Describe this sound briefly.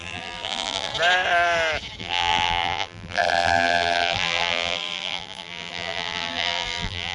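Zwartbles sheep and lambs bleating: many quavering calls one after another, often overlapping.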